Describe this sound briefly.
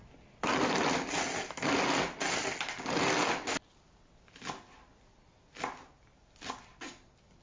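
Chef's knife chopping carrot and green onion on a plastic cutting board: irregular sharp knocks.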